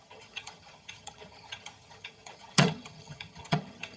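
Mechanical pendulum clock ticking, a run of light, fairly regular clicks. Three louder wooden knocks come from the clock case being handled: one about three seconds in, one a second later and one at the very end.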